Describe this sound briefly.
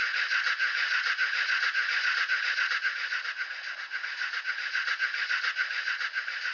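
Built-in DCC sound decoder of a Graham Farish N gauge Castle class model steam locomotive, playing a rapid steam exhaust beat through its small speaker, thin and with no bass.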